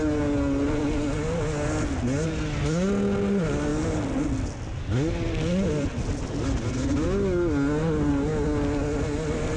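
KTM 250 SX two-stroke single-cylinder motocross engine ridden hard, heard from the bike's onboard camera. The revs climb and drop again and again as the throttle is opened and closed through the gears.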